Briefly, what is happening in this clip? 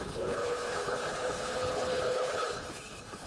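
Steam locomotive whistle blown in the grade-crossing pattern, long, long, short, long.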